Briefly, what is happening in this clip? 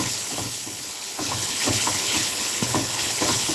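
Ginger-garlic paste and sliced onions sizzling in hot oil in a metal pan, stirred steadily with a wooden spatula that scrapes and taps against the pan. The paste is being fried until its raw smell goes. The sizzle swells up just as the stirring begins.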